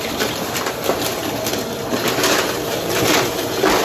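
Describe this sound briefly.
Upright vacuum cleaner running over a rug, its floor head sucking up glitter, sequins and grit that crackle and rattle up through it in many sharp little clicks.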